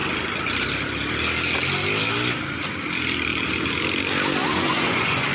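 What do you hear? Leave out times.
Road traffic passing.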